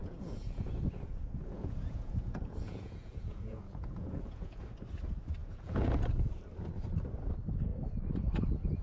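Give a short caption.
Knocks and thumps of movement and handling on a bass boat's deck over a low, gusty rumble of wind on the microphone.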